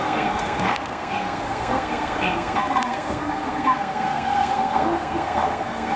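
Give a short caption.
Steady electrical hum inside an E231-series commuter train car, with people's voices over it.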